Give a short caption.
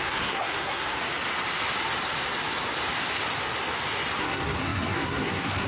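Strong storm wind blowing across the microphone: a steady rushing hiss.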